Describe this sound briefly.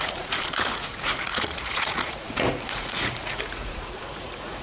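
Thin plastic dry-aging bag crinkling and crackling in irregular bursts as it is peeled off a dry-aged ribeye loin, the film stuck to the meat's hardened, dried crust.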